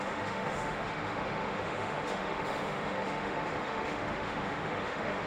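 Steady background rumble and hiss with a faint constant tone, unchanging throughout.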